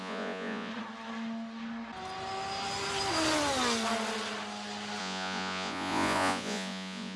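Porsche 919 Hybrid Evo race car's turbocharged 2.0-litre V4 at full speed, passing several times in separate shots. Each pass is a steady engine note that falls in pitch as the car goes by, about three and a half and six and a half seconds in.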